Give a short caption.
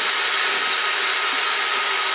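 Steady high-pitched whine and hiss of aircraft turbine noise on the flight line, with no deep rumble.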